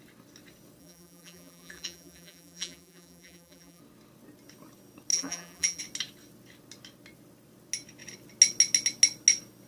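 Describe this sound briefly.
A small spoon stirring sweetener into a drink in a stemmed glass, clinking against the glass.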